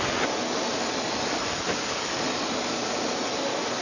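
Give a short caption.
Surface grinder taking a light finishing pass across the steel top of a magnetic chuck with a freshly dressed wheel: a steady grinding hiss, mixed with the spray of the coolant mist nozzle.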